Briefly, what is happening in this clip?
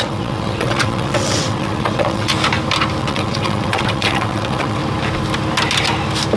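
Van engine idling with a steady hum. Scattered clicks and knocks come from a portable box fan being handled and set on the floor and its 12-volt accessory plug being pushed into the socket.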